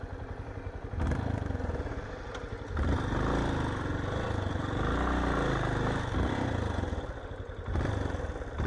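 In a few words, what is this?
motorcycle engine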